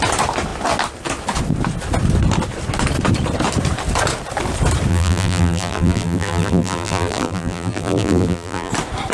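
Horses' hooves clopping and knocking irregularly on rock and loose stone as several horses walk down a rocky trail.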